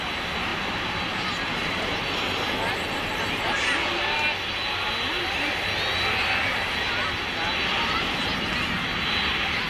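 Boeing 747-400's four jet engines running at low thrust as it taxis, a steady rumble with a thin, steady high whine over it.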